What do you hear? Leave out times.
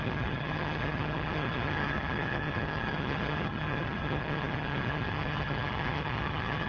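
Onboard sound of a BMW R1200GS LC's liquid-cooled boxer twin under way: a steady engine drone over a heavy low rumble of wind and road noise, holding an even pitch throughout.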